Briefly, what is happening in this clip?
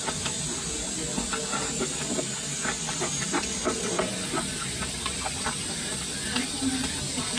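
Close-miked eating: chewing and wet mouth sounds with scattered sharp clicks as chicken legs are bitten off the bone, over a steady high hiss.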